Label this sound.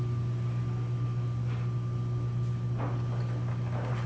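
hum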